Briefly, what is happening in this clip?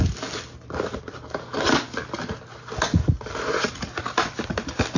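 A cardboard trading-card box torn open by hand, with its clear plastic wrapping crinkling and the packs inside being handled: irregular tearing, rustling and clicks.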